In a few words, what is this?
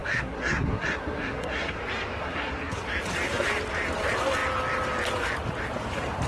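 bird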